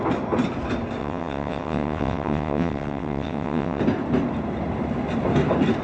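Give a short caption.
Track maintenance train, a yellow motor car with rail-carrying cars, moving slowly through the station with its engine running and its wheels clacking over the rail joints.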